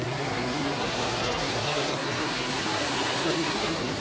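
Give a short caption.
A pack of Promodified dirt-track race cars running hard together around the oval, their engines blending into one dense, steady engine noise.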